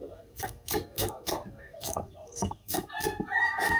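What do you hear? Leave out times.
A kitchen knife chopping green beans on a wooden chopping board.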